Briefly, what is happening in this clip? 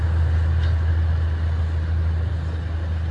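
Forest-railway cargo train's diesel locomotive running with a steady low engine drone that slowly fades as the train moves away.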